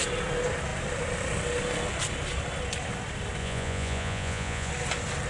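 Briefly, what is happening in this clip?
Steady outdoor background noise: a low rumble under a light hiss, with a few faint clicks.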